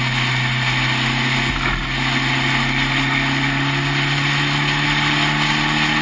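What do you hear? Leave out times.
Spec Racer Ford's four-cylinder engine running at racing revs, heard from the open cockpit over a steady rush of wind.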